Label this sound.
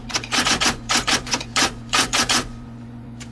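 typewriter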